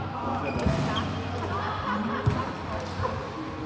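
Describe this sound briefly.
Indoor volleyball being played in a large hall.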